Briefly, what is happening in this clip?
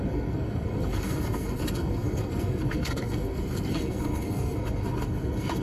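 Steady low hum of a running car, heard inside the cabin.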